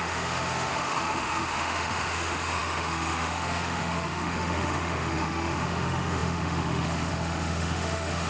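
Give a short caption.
John Deere 8100 tractor's 7.6-litre six-cylinder turbo diesel running steadily.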